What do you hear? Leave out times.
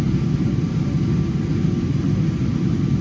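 Steady cabin noise inside a Boeing 777-300ER airliner in flight on descent: a dense low rumble of the GE90 engines and rushing air.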